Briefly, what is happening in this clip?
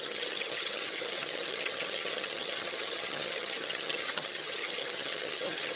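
Chicken pieces frying in olive oil in a hot pan, a steady sizzle, with a few light knife taps on a wooden cutting board as shiitake mushrooms are sliced.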